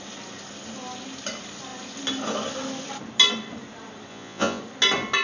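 Onions sizzling in hot oil in a metal pot while a metal spoon stirs them. In the second half the spoon knocks against the pot about four times, sharp clinks with a brief ring.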